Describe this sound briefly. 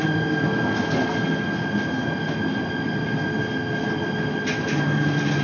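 E129 series electric train running, heard from inside the car: a steady hum with a constant high tone and low drone.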